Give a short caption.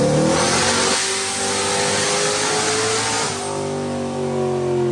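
Boosted race car engine running on a chassis dyno.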